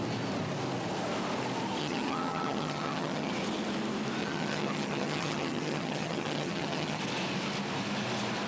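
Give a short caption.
A field of stock cars racing around a short oval track: many engines run together in a steady, loud mass of engine noise whose pitch shifts as cars pass.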